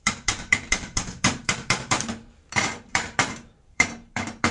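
Chipping hammer knocking the slag off a freshly laid stick-welding bead on a steel test piece: quick sharp metallic taps, about six a second, in runs broken by short pauses.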